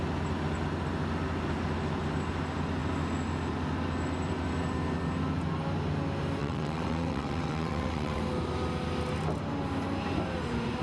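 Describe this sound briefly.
Komatsu PC800LC hydraulic excavator's diesel engine and hydraulics running under load through a loading cycle, swinging and dumping a bucket of earth into an articulated dump truck.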